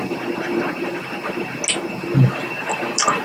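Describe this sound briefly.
Close mouth sounds of someone eating king crab.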